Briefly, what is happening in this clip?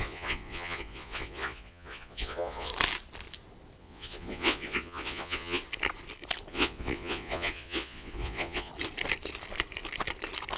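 Close-miked chewing of pizza: irregular crunching and biting of the baked crust.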